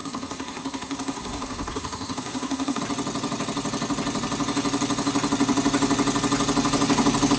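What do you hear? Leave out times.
Small scratch-built model steam engine running smoothly on steam, its crank turning with a fast, even beat.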